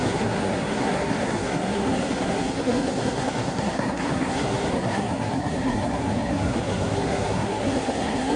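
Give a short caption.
Double-stack intermodal freight train's well cars rolling steadily past at close range: steel wheels on the rails making a continuous loud rumble with clacking.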